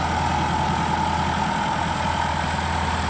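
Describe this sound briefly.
Kubota turbo-diesel tractor engine running steadily under load while pushing sand with a front blade.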